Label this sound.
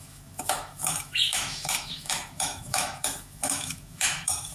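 spoon stirring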